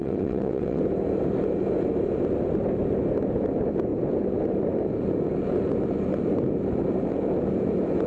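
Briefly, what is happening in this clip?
Motorcycle engine running as the bike rides along, heard from the rider's seat with a rush of wind noise.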